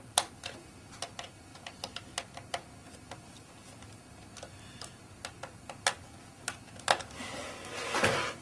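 Small screwdriver clicking and ticking irregularly against the screws of a weighing indicator's cable connector as they are tightened. Near the end, a short scraping rustle as the plastic indicator housing is turned on the desk.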